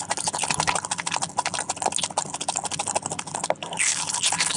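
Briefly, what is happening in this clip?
Close-up chewing of a crispy, sugar-coated Korean corn dog.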